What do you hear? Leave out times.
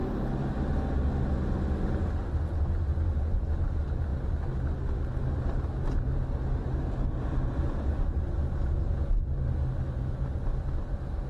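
Road noise of a vehicle heard from on board in rainy traffic: a steady low engine rumble with wet-road hiss.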